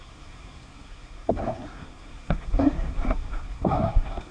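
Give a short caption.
Muffled underwater noise heard through a GoPro Hero3's waterproof housing.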